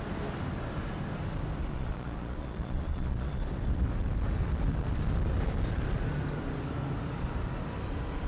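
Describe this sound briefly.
Street traffic: cars and other motor vehicles running past.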